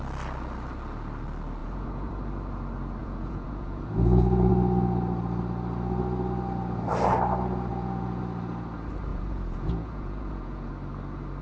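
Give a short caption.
Mazda MX-5's four-cylinder engine through its stock exhaust, driving uphill.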